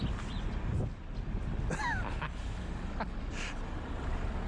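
Jacket fabric rubbing and rustling against the camera's microphone over a steady low rumble, with a brief falling squeak about two seconds in.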